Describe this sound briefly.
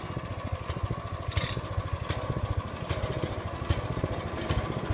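Portable bandsaw sawmill with a small gasoline engine sawing through a squared timber, a loud steady drone of engine and blade.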